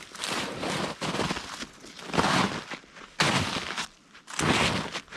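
Footsteps crunching through snow, about one step a second.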